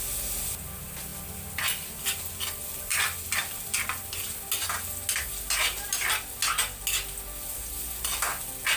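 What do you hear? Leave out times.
Carrots sizzling in hot oil in a frying pan, stirred with a spatula that scrapes and clatters against the pan in quick strokes.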